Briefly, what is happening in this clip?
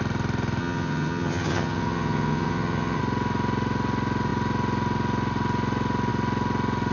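Small gas engine of a Split Fire 2265 hydraulic log splitter running steadily, its note shifting a few times. Several short sharp cracks and knocks of hickory being split and set down.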